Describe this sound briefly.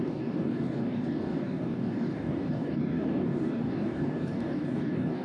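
Steady cabin noise of an Airbus A320-family jet airliner climbing after takeoff: engine and rushing-air noise, even and deep, with a faint thin steady whine above it.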